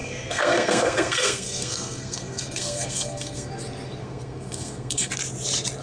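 Hockey card being slid into a clear plastic penny sleeve and handled: soft rustling and scraping of card and plastic, loudest about half a second in, then faint rustles and a few light clicks.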